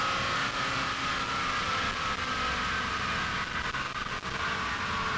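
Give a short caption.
Big-turbo Toyota 2JZ-GTE engine running steadily at low revs on the dyno after its pitch has dropped from a run, under a steady rush of air from a large dyno cooling fan.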